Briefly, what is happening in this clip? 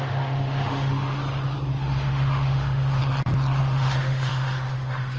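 A formation of Spitfire and Hurricane fighters flying overhead, their piston engines droning steadily together.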